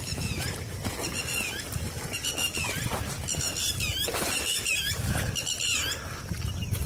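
High-pitched animal chirping calls in short bursts, repeating about every second, over a faint low rumble.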